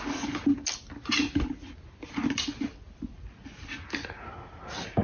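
A small rhinestone-panelled trash can being handled and turned in the hands, giving scattered rustles and a few light clicks and knocks.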